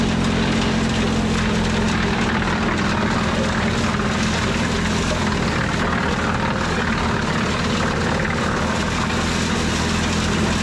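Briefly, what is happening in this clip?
Eschlböck Biber 7 wood chipper running steadily with its tractor engine under load, chipping wood into wood chips, a loud continuous drone with a dense rattling hiss over it.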